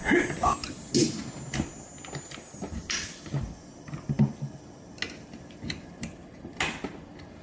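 Scattered light clicks and taps of a steel extension spring and its metal hook being worked by hand onto an LG dishwasher's door hinge while the spring is stretched into place. The hook is going into the hinge's first hole, replacing the broken spring that let the door fall open.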